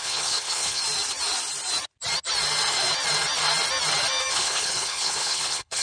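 Milwaukee M12 Fuel 3-inch cut-off saw converted to a 3/8 x 13 in. belt sander, running steadily with its abrasive belt grinding against sheet steel to cut out a spot weld: a rasping grind over a faint high whine. The sound cuts out abruptly for an instant three times.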